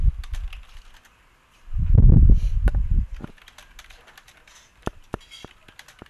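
Typing on a computer keyboard: a quick run of key presses at the start, another about one and a half seconds in, then a few single taps near the end.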